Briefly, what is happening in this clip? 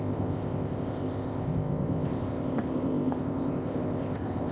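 Diesel engine of a JR Hokkaido H100 electric-drive (diesel-electric) railcar running, heard in the cabin above the powered bogie, a steady low hum of several tones.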